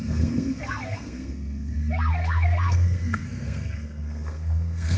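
1995 Ford F-250 flatbed pickup's engine running steadily while it does donuts, with tire squeal that warbles up and down in pitch about a second in and again from about two to three seconds in. A rushing hiss grows louder near the end.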